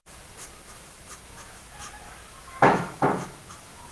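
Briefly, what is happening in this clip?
Felt-tip marker drawing short strokes on paper, a faint scratching with frequent light ticks.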